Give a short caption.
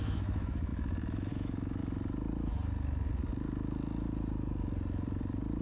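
Off-road dirt bike engine running under load while being ridden, its revs rising and falling.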